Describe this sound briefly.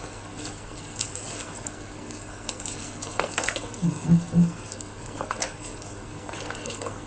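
Hands handling a clear plastic bag of spare drone propellers and a small cardboard box: soft plastic rustling and light clicks and taps.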